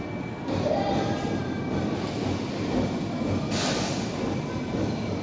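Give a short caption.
Railway car rolling slowly along the track.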